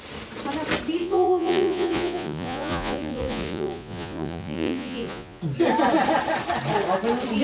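Indistinct overlapping voices of adults and a small child, growing louder near the end, with scattered light rustling and clicking.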